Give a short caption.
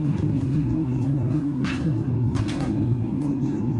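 A steady machine hum with a strong low tone, running at an even level in a working bakery.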